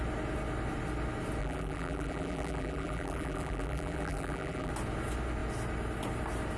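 Steady machinery drone on board a ship: a low rumble with several steady hums layered over it. A few light clicks sound about four and a half and six seconds in.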